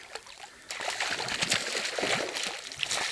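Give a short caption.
Surf washing in on the beach.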